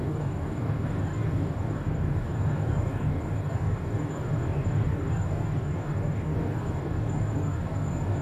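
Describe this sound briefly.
Heavy truck's engine idling, a steady low rumble heard from inside the cab.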